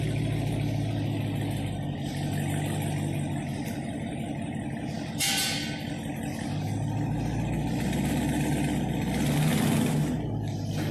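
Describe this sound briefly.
2019 Dodge Charger R/T's 5.7-litre HEMI V8, with its mid mufflers deleted and the resonators still on, settling from a fresh start into idle.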